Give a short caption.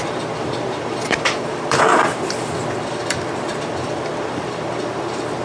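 Hand-held hole punch pliers snapping shut as holes are punched through the edge of a subwoofer voice-coil former, mixed with clicks from handling the tool and the coil. Several sharp snaps are spread apart.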